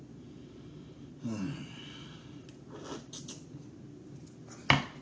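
A man sighs with a short, falling pitch about a second in, over a steady low room hum, then sips beer from a glass. A sharp click sounds near the end.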